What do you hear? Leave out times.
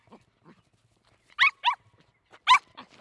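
Puppy yapping: about eight short, high-pitched barks in twos and threes, each dropping in pitch.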